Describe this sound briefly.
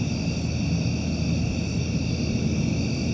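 Steady high-pitched chorus of night insects, one strand pulsing evenly, over a steady low rumble.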